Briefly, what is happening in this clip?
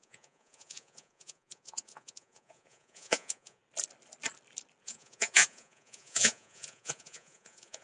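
Taped-up parcel packaging being torn open and crinkled by hand: irregular rips, rustles and sharp crackles, with short pauses between.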